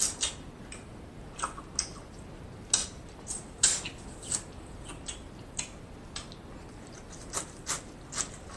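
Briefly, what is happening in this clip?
Close-miked mukbang eating sounds: wet lip smacks and mouth clicks while chewing snow crab meat, coming as irregular sharp ticks.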